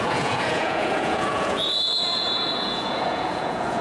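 A referee's whistle blown in one long steady blast, starting sharply a little before halfway and held for about two seconds, over the echoing noise of the indoor court.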